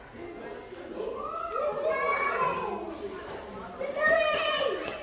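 Young children's high-pitched voices calling out and babbling, in two stretches, the louder one a little past the middle.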